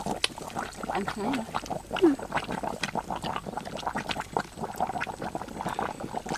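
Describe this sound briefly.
Boiled eggs being peeled and eaten by hand, with small cracks and clicks throughout.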